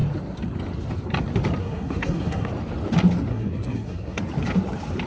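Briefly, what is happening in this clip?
Water sloshing and splashing around a pedal catamaran under way at sea: a steady wash with small irregular splashes.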